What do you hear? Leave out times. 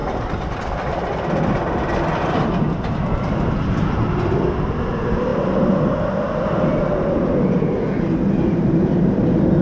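Log flume boat moving along its water channel, with a steady mechanical rumble and clatter from the ride.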